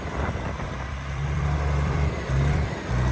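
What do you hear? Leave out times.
DAF CF tractor unit's diesel engine running, its low note stepping up and down in pitch several times.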